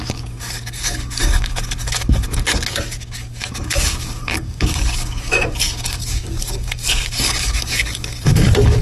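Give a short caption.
Hands working on an air handler's refrigerant fitting and sheet-metal cabinet: irregular scrapes, rustles and sharp knocks over a steady low hum.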